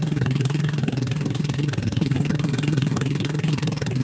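Engine of a motorized outrigger boat (bangka) running steadily under way, an even droning throb that holds the same speed throughout.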